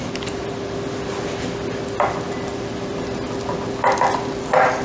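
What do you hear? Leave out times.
Glass mason jar clinking and knocking as shredded red cabbage is packed into it by hand. There are a few sharp knocks.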